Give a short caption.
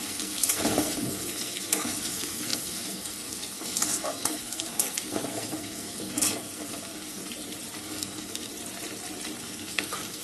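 Chopped garlic and green chilli frying in hot oil with small potatoes in a metal kadai.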